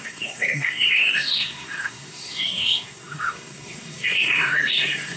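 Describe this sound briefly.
Birds chirping and calling in short, overlapping phrases, louder in a few bursts.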